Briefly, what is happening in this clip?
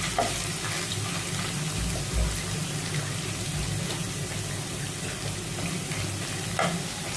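Ginger-garlic paste sizzling as it fries in hot oil in a nonstick pan while it is stirred with a spatula.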